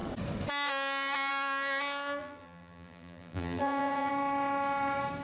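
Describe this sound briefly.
Train horns from several trains, edited one after another. The ČSD T 478.1 diesel locomotive T 478.1146 sounds two long blasts over its running engine. A passing train gives a shorter blast over engine and rail noise.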